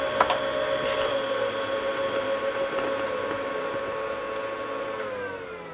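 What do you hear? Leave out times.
Small electrical-box cooling fan running with a steady whine.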